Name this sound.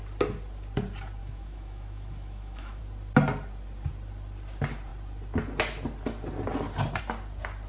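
spatula and pan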